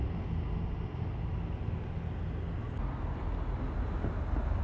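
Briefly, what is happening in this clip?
Steady low rumble of urban outdoor background noise, with a few sharp clicks.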